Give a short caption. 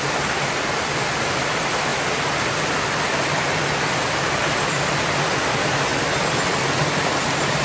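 Small birds chirping in quick repeated trills.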